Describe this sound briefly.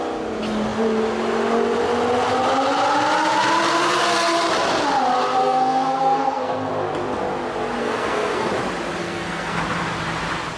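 Supercar engines revving and accelerating hard, their pitch rising and falling: first an Audi R8.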